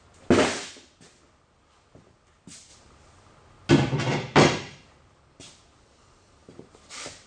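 Metal engine parts being handled and set down, giving a few loud clanks: one about half a second in and two close together around three and a half to four and a half seconds in, with fainter knocks between.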